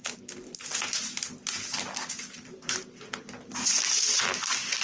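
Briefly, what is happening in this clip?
Thin translucent blue sheets and journal pages being handled, crinkling and rustling in irregular bursts as they are smoothed down, lifted and turned.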